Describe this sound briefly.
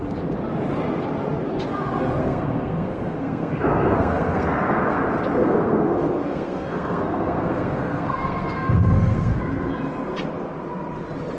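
Steady background noise of a large exhibition hall, a low hubbub.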